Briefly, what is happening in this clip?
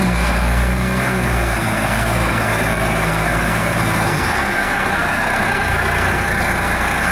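Dump truck engine running under load while its hydraulic hoist raises the tipper bed.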